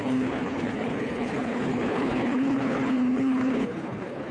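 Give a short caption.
Bus engine running close by with a steady low hum.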